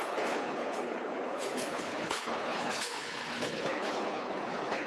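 Pellet gun fired several times, short sharp pops at irregular intervals about a second apart, over a steady rushing background noise.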